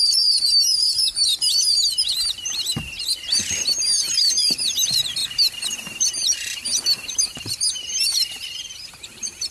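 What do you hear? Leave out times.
A flock of yellow-billed babblers calling without pause in a dense stream of high chirps and chatter: mobbing calls at an Indian eagle-owl.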